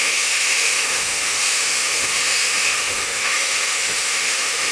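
Chopped tomato frying in hot oil with onion and spices in a stainless steel pot: a steady sizzle, with a wooden spoon stirring it.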